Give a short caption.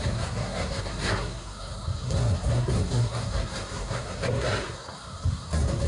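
Chef's knife slicing an aubergine lengthwise into thin slices on a plastic cutting board: the blade rasps through the flesh in a few slow strokes and taps the board as each cut finishes.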